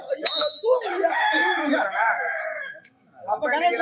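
A long crowing call, a rooster's cock-a-doodle-doo, held for almost two seconds, with a sharp metallic click just before it and voices around it.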